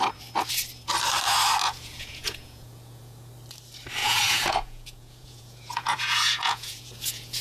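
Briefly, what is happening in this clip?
Close handling noises of resin crafting: gloved hands rustling, with light taps and scrapes as small resin pieces and a UV resin brush bottle are handled and set down. They come as scattered short rustles and sharp clicks, bunched into a few clusters.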